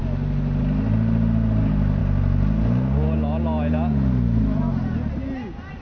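A van's engine revving hard under load as it pushes through a muddy flooded road; the revs climb and drop twice, highest about three and a half seconds in.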